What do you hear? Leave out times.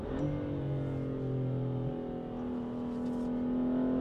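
BMW M4's 3.0-litre twin-turbo inline-six with a decat Milltek exhaust, heard from inside the cabin while driving.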